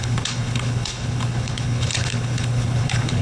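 Scattered sharp clicks and ticks as Torx screws are driven into a plastic router case with a screw gun, over a steady low hum.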